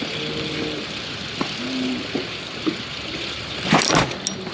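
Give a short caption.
A spinning reel being cranked to bring in a hooked sand bass (white bass), over open-air lake ambience.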